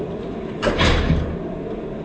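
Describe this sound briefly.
Hard plastic clicks and knocks of a Duravit toilet seat and lid being worked on their quick-release hinges and lifted off.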